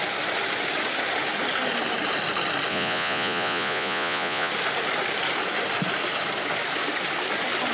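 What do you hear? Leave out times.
Steady splashing of running water: a jet spouting from an outdoor tap and falling onto rocks and a stream bed.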